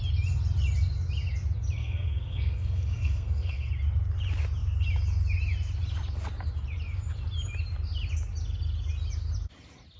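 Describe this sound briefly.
Birds chirping and singing over and over, over a heavy low rumble of wind on the microphone.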